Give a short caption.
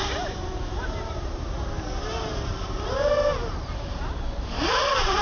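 Small quadcopter's electric motors and propellers whining in the air.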